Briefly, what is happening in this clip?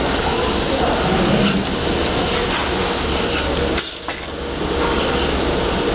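Steady whirring hiss of a tyre-retreading machine running as the tyre turns on it.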